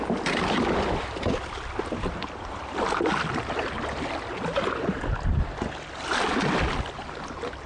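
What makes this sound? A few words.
paddle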